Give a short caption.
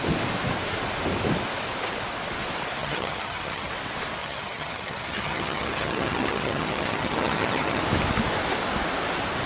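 Small waves washing up on a flat sandy beach.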